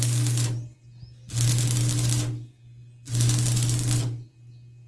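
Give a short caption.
Electric arc welder laying a series of short welds.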